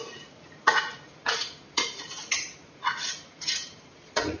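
A long metal spoon clinking and scraping against a stainless steel cooking pot as curry is scraped out of it into a rice cooker pot. There are about seven sharp metallic clinks, roughly two a second.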